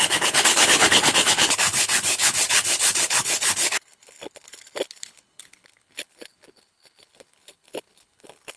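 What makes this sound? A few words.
sandpaper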